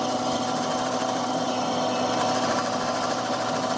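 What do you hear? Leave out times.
Bandsaw running and cutting curves through a stack of thin wooden boards, a steady machine hum with the sound of the blade in the wood.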